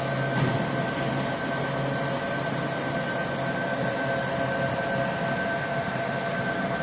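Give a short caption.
CO2 laser marking machine running.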